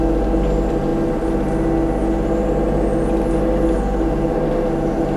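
Kubota U35-4 mini excavator's diesel engine running steadily as the hydraulic arm and bucket push a stump and brush pile.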